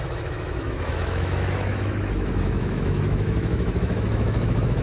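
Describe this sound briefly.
Several vintage tractor engines running at low speed as old tractors, a Fendt first among them, drive slowly past one after another, with a low, steady chugging.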